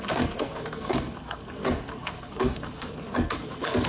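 Embroidery machine clicking at a slow, even pace, about one click every three-quarters of a second.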